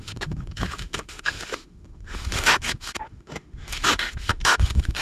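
Trowel scraping and spreading surface bonding cement across a concrete block wall in a series of uneven strokes.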